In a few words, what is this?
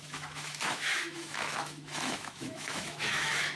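plastic wrapping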